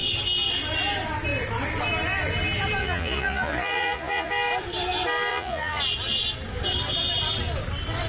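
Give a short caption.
Vehicle horns honking in several short blasts, some in quick pairs and clusters. They sound over the continuous chatter and shouting of a street crowd and the low rumble of a vehicle engine.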